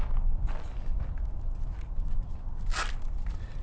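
Footsteps and light scuffing on a dirt surface, with one sharp scrape about three seconds in, over a steady low rumble.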